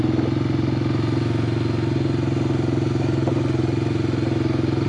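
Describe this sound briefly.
ATV engine running as the quad is ridden along a dirt woodland trail.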